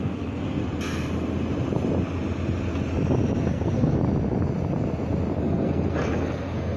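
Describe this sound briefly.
Diesel engines of heavy earthmoving machinery, dump trucks and a crawler excavator, running continuously. There are a few brief sharp squeaks or clanks along the way.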